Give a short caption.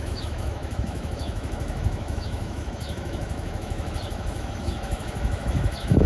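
Class 156 Sprinter diesel multiple unit idling at the platform, a steady low diesel rumble from its underfloor Cummins engines.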